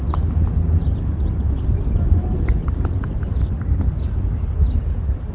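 Outdoor background: small birds chirping in short, high, repeated notes over a steady low rumble.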